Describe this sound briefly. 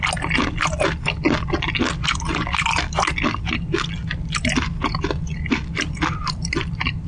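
Close-miked wet chewing of soft marinated raw shrimp and rice, a fast run of sticky smacking clicks.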